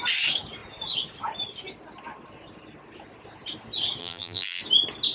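Short hisses from an aerosol can of green camouflage spray paint, sprayed in quick bursts: two about half a second apart near the start and another about four seconds in. Birds chirp faintly in between.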